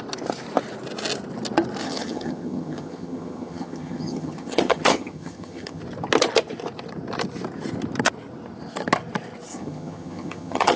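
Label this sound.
toolbox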